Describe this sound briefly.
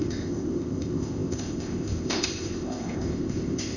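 Hoof nippers and a hoof knife cutting and paring a pony's dry, hard, overgrown hoof horn.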